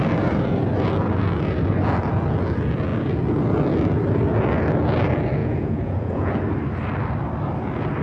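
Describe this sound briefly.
Fighter jet engine noise as the jet flies a display overhead.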